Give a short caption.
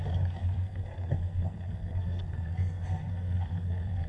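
Steady low rumbling drone of a vehicle travelling along a dirt forest track, picked up by an action camera's microphone.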